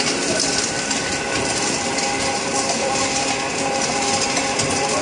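Slitter-rewinder machine running steadily as it slits 36-micron clear polyester film into narrow rolls: a steady mechanical hum with a hiss and a few faint held tones.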